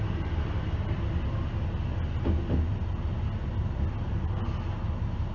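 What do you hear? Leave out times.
Ihara Railway train running on elevated track, heard from the front of the car.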